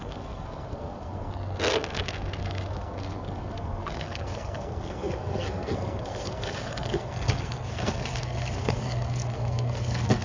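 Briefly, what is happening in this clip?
Kayak paddles dipping and splashing as an inflatable Sea Eagle tandem kayak is paddled.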